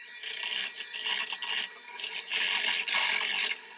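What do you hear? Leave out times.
Electric hand mixer beating eggs and cream in a ceramic bowl, its motor running under the rattle and scrape of the beaters against the bowl.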